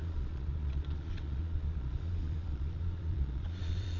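Volvo S60 T6 idling, heard from inside the cabin as a steady low rumble, with a brief soft rustle near the end.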